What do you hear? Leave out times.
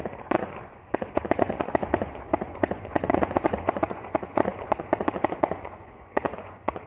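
Fireworks going off.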